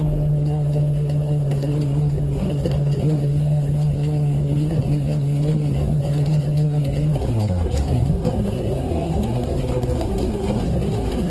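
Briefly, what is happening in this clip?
V8 engine of a Ford Ranger prerunner running hard off-road, heard from inside the cab.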